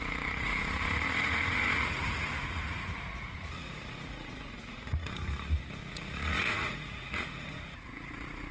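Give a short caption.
Husqvarna enduro motorcycle engine revving and easing off as it is ridden over a dirt trail, heard from an onboard camera.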